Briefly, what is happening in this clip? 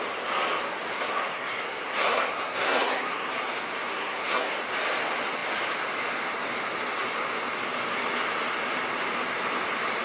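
Container freight wagons rolling past on the rails: a steady rush of wheel noise.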